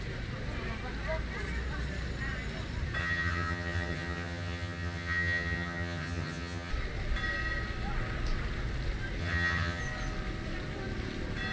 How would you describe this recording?
A weekend's afternoon in the centre of the city..